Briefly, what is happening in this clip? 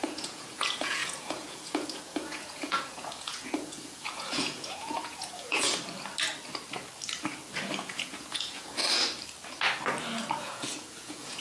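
Close-miked wet chewing and mouth smacks of a person eating balut (boiled duck embryo) in spicy chili vinegar, with irregular sharp clicks and puffs of breath against the chili heat.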